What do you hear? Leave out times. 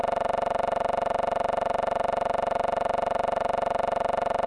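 A steady buzz: one pitched tone pulsing rapidly and evenly without change.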